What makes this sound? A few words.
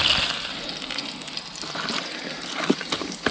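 frying food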